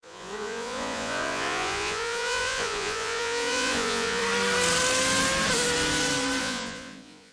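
A car engine accelerating hard through the gears: its pitch climbs, drops back at each of three upshifts, and the sound fades out near the end.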